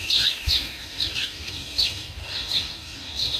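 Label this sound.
bird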